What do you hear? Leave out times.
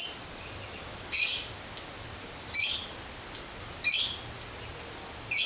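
Lovebird calling.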